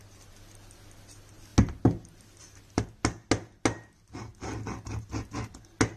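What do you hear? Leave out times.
A filled glass jar knocked down again and again on a plastic cutting board.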